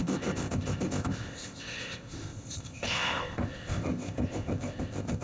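Carpenter's pencil scratching a mark onto the side of a translucent plastic tank at its liquid line: a run of short, scratchy strokes, with a louder rub about two and a half seconds in.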